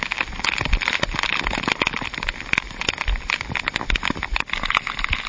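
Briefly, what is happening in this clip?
Muddy flash-flood water rushing through a slot canyon, heard through a handheld camera's microphone.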